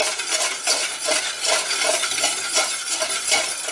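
Wire whisk beating egg yolk, sugar and milk in a stainless steel saucepan, the wires scraping and clicking against the pot about four times a second.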